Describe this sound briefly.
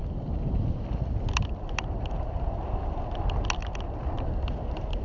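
Mountain bike rolling fast over a dirt and gravel trail: a steady low rumble of tyres and wind buffeting the microphone.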